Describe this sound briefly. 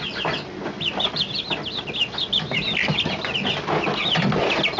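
A brood of 30-day-old mixed-breed chicks peeping without pause, many short falling peeps overlapping one another. Occasional soft thumps and rustling come through underneath.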